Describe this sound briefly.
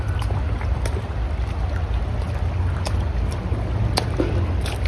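Shallow creek running over rocks, a steady watery hiss with a low rumble beneath it. Scattered sharp clicks and knocks of stones underfoot as someone wades.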